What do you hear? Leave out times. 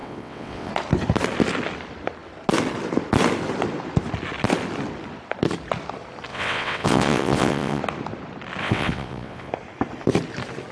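Fireworks display.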